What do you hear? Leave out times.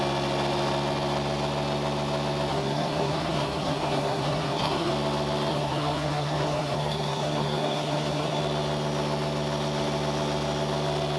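Engine running at a constant speed.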